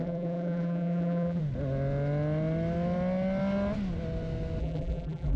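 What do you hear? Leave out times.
2022 Triumph Trident 660's inline three-cylinder engine through a GPR full exhaust with the dB-killer baffle removed, under way on the road. It pulls up through several gears.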